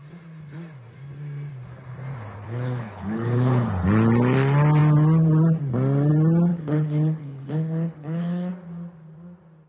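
A rally car at full throttle passing by: the engine's revs climb and drop several times with the gear changes. It is loudest as the car goes past about halfway through, then fades as it pulls away, and the sound cuts off abruptly just before the end.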